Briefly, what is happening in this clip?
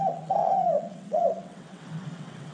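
Spotted dove cooing.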